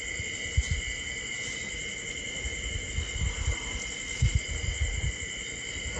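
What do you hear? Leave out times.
Night insects trilling steadily at two high pitches.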